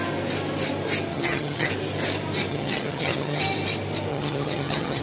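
A fish being scaled with a metal scaler on a wooden chopping block: quick, repeated scraping strokes, several a second, over a steady low hum.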